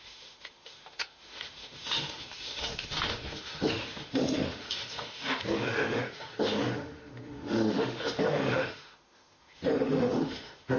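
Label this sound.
dog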